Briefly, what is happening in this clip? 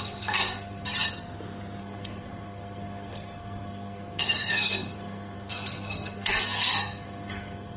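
Metal spoon scraping and clinking against a bowl of soup as it scoops, in several short bursts with a faint ringing tone.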